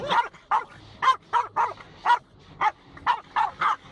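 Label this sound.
dog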